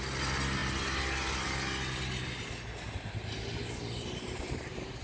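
Engine of a lifeguard side-by-side beach buggy driving past close by, loudest in the first two or three seconds and then fading as it pulls away down the beach.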